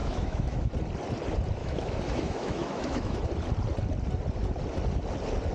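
Fast river current rushing and splashing around a wading angler's body, a steady noise with wind buffeting the microphone.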